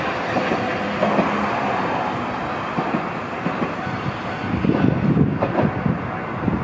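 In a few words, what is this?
tram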